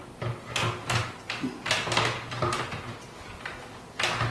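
Short clicks, knocks and scrapes of a radiator-and-fan assembly being pushed and shifted into place inside a PC case's front panel, with a dense run of them about one and a half seconds in and another knock near the end.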